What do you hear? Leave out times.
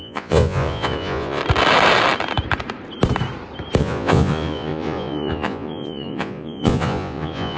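Aerial fireworks shells bursting in a string of sharp bangs, irregularly spaced and sometimes in quick pairs.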